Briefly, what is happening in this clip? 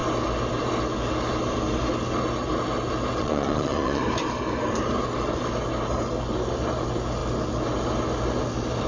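Brazing torch flame burning steadily against a copper joint on a thermostatic expansion valve, heating it to melt the braze and unsweat the valve. A steady low hum runs underneath.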